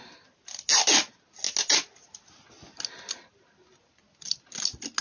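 Sellotape being pulled off the roll and handled for cutting, in short scratchy bursts: once about a second in, twice near two seconds, and again near the end.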